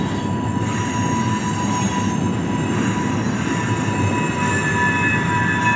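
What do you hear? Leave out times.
Freight train flatcars rolling past on the curve of a wye, with a steady rumble of wheels on rail. Wheel flanges squeal in several high tones that come and go, with one steady tone through most of the first two-thirds.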